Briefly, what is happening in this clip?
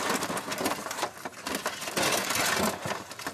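Live mud crabs shifting about, their hard shells and legs clicking, clattering and scraping against each other and the tray, in a dense crackle that swells several times.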